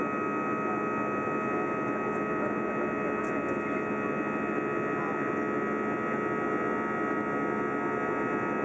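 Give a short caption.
Airbus A320 jet engines and airflow heard from inside the passenger cabin in flight: a steady drone with several constant whining tones running through it.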